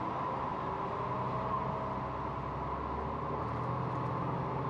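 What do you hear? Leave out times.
Orion V transit bus under way.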